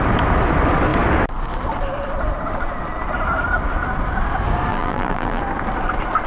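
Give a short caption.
Sur-Ron Light Bee X electric dirt bike on the move: the motor and chain drive whine, rising and falling in pitch as the throttle comes on and off, over a steady rumble of wind and tyre noise.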